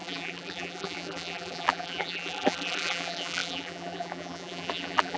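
Small birds chirping in scattered short calls over an open-air background hiss, with a few sharp clicks about one and a half, two and a half and five seconds in.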